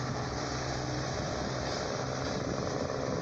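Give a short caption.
Y2 (IC3-type) diesel multiple unit pulling away from a station stop: its diesel engines run under load.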